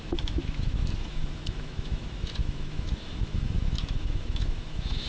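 Computer mouse and keyboard clicking: a handful of separate sharp clicks, spaced roughly a second apart, over a low, steady background hum.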